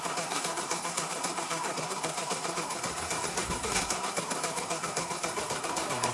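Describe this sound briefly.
CNY E900 portable embroidery machine stitching steadily, its needle running at a fast, even rate as the embroidery unit moves the hoop through the lettering.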